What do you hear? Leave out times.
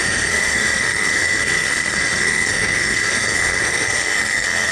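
Simplex 4051 24-volt DC fire alarm horn sounding a continuous, raspy blare with its volume screw tightened all the way down.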